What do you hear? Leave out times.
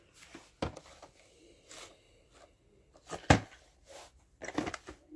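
VHS tapes and their plastic cases being handled: rustling and scraping with several sharp clicks and knocks.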